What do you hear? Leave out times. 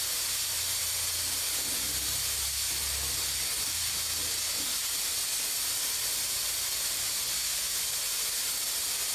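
Air-atomising gravity-feed spray gun hissing steadily as it sprays clear coat onto a painted fender.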